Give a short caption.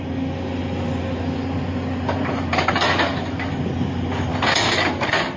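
SANY long-reach crawler excavator's diesel engine running steadily, with the hydraulics working as the bucket digs earth, and repeated short clanks and scrapes from the bucket and arm.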